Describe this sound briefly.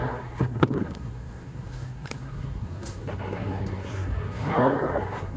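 Freshly sawn red oak boards being stacked and slid on top of one another: a series of sharp wooden knocks.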